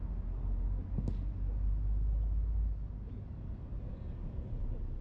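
A low rumble, heaviest for the first three seconds, with a single sharp knock of a ball being struck about a second in, and faint distant shouts from players.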